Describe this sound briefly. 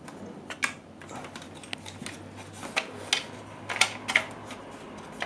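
Irregular clicks, taps and light rattles of hands handling a CRT television's circuit board and its wires.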